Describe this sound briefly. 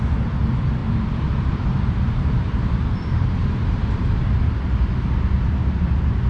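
Steady low rumble of distant city road traffic.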